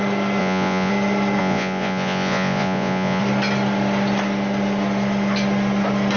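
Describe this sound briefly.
Metal spatula clicking and scraping on a large flat griddle (tawa) as naan are turned, in many short sharp knocks, over a loud steady machine hum.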